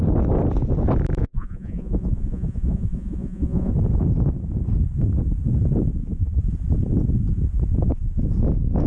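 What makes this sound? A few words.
wind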